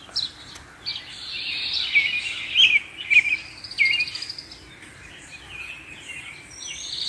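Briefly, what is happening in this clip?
Sparrows chirping in the yard: scattered short high chirps.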